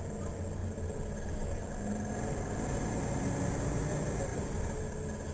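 Mercedes-Benz Citaro Facelift city bus engine idling steadily while the bus stands at a stop.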